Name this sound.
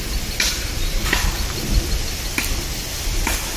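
footsteps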